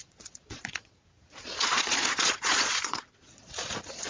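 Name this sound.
paper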